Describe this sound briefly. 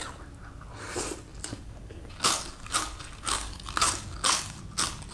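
Close-miked eating.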